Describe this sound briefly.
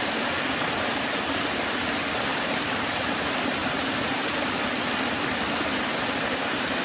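Small stepped woodland cascade: water pouring steadily over low rock ledges into a shallow stream, an even rushing splash.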